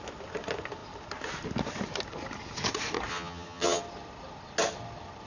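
Push-button switches on a TV test pattern generator being pressed, a string of light clicks, with two sharp, louder clicks about a second apart near the end as test patterns are selected.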